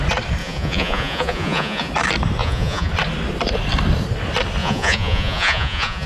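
Cross-country ski poles planting in thin snow over a paved path, making short sharp clicks and scrapes about twice a second, with the skis swishing over the snow under a low rumble.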